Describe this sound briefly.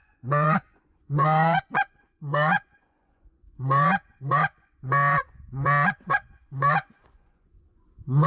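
Goose call blown by hand.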